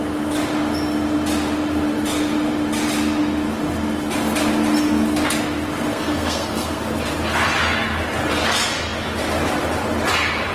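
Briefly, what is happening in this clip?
MIC 80 bar straightening machine running.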